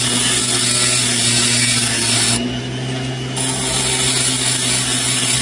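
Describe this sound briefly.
Rotary carving tool with a cylindrical diamond burr grinding wet fire agate: a steady motor hum under a high, gritty grinding hiss.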